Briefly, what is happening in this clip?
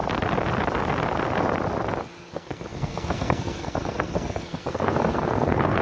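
Electric radiator cooling fan running close to the microphone, its airflow buffeting the mic as a steady rushing wind noise.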